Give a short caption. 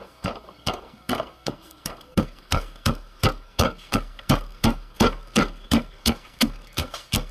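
Wooden pestle pounding garlic cloves and red chilies in a wooden mortar.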